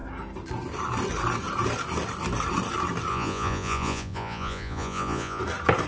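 Metal whisk stirring a thin milk, cocoa and cream mixture in a non-stick saucepan, scraping steadily against the pan. There is a brief pause about four seconds in and a light knock near the end.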